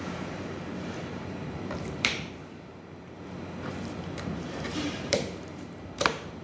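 Raw beef being handled and turned on a plastic cutting board: three short sharp knocks and slaps, about two seconds in, after five seconds and again near six, over a steady background hum.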